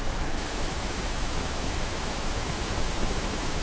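Steady hiss of a voice-over microphone's noise floor, with no distinct sounds.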